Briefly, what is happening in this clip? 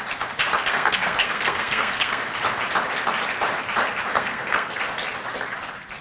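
Audience applauding, many hands clapping at once.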